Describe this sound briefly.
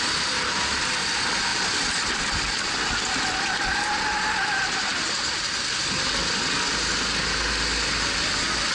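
Onboard sound of a Formula 270 racing kart on track: its engine revving up and down through the gears and corners, largely buried under steady wind and spray noise on the camera.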